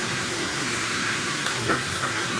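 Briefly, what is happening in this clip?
Flour-dusted potato sticks deep-frying in hot oil in a wok, a steady sizzling hiss that grows slowly as more pieces go in. A few sharp clicks and knocks sound over it.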